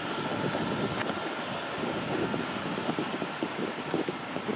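Wind buffeting the microphone over a steady background rumble, with a faint high whine held throughout.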